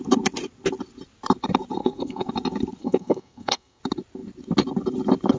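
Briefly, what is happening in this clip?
Small cordless electric screwdriver whirring in short bursts as it drives screws into a Lucas A115 alternator's end bracket, with small metallic clicks and taps between runs.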